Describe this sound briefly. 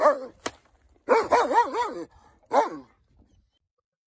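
A pig making a quick run of short, pitched calls.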